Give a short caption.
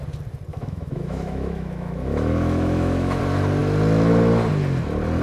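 Honda C50 moped's small single-cylinder engine running as it is ridden.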